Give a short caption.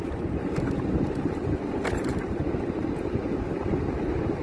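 Rumbling wind and vehicle noise from moving along the road.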